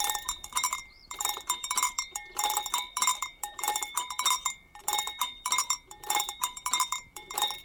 hoscheid, sound object, musikalische Zaungäste
another recording of the same sound object
Projekt - Klangraum Our - topographic field recordings, sound art objects and social ambiences